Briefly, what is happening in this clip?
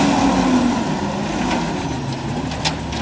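A garbage truck's diesel engine running with shifting pitch, broken by about half a dozen sudden loud bangs and hisses.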